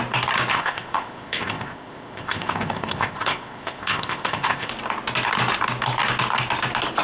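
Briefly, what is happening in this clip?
Typing on a computer keyboard in five quick bursts of keystrokes, with a few single clicks between them.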